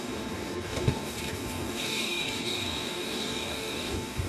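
Nakamura-Tome TW-10MM CNC lathe cutting under flood coolant: a steady hiss of coolant spray and machining. About two seconds in, a high steady whine joins for about two seconds, then drops out.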